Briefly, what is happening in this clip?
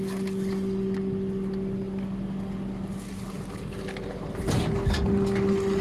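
Rear-loading garbage truck's hydraulic packer blade cycling through the hopper, over the steady hum of the truck's hydraulic drive, with clanks and crunches as the waste is swept in and pressed.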